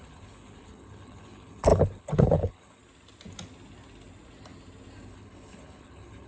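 Handling noise of hands working parts of a small homemade model on a workbench: light clicks and rustles, broken about one and a half seconds in by two loud, short, low thumps a fraction of a second apart.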